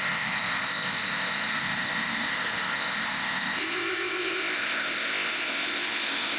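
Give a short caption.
Power tool spinning a steel wire brush disc against a rusty cast-iron hacksaw handle, scrubbing the rust off down to bare metal.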